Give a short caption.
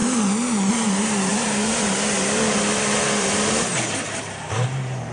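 Turbocharged Dodge Ram diesel pickup pulling a sled at full throttle.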